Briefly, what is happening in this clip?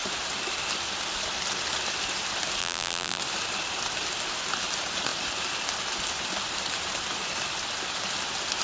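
Steady rain falling: an even hiss scattered with many small drop ticks.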